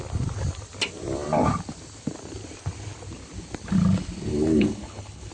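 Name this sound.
cattle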